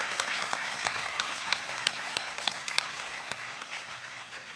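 Audience applauding with many sharp hand claps, dying away near the end.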